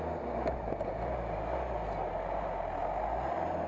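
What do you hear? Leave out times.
Engine of a lifted Lada Niva (VAZ 2121) off-roader revving under load through deep mud, its pitch rising and falling again and again.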